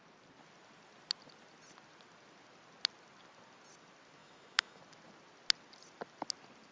under the water (the water drops falling down into the pond)
Taipei City, Taiwan, 18 October 2012